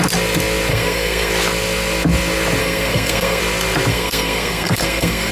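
A progressive reloading press is cycled, clicking and clunking, with one dull clunk about one and a half seconds in and a sharp click a couple of seconds later, as a case is run up through the full-length sizing die and the neck-reaming die. A steady electrical hum runs underneath.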